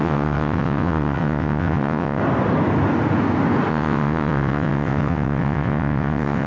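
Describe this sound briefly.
Steady, continuous noise of road traffic, without distinct single events.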